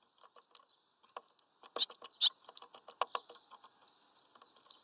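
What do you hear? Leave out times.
Great tits pecking and hammering at seeds on a wooden bird feeder: quick runs of sharp taps in irregular bursts, with short pauses between.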